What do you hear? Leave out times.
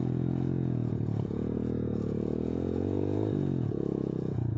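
125 cc pitbike's single-cylinder four-stroke engine running close up under the rider on a rough dirt trail. The throttle is opened and shut again and again, so the engine note rises and falls.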